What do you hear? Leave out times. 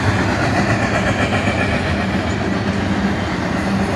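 A BNSF double-stack intermodal freight train passing close by. The trailing GE diesel locomotives (ES44C4 and Dash 9-44CW units) are running as it opens.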